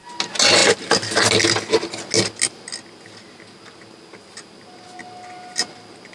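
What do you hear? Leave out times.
Handling noises from a plastic lamp housing and wires on a tabletop: a couple of clicks.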